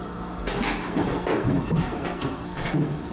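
A dog making a run of short vocal sounds, starting about half a second in, over a steady low hum.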